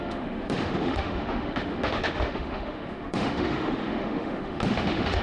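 Fireworks display: aerial shells bursting with sharp bangs at irregular intervals, several close together about two seconds in, over a steady hiss of crackling and background noise.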